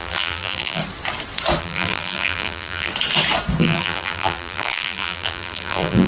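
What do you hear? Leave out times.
Crunchy slime being squeezed and pressed by hand, giving crackling, popping clicks.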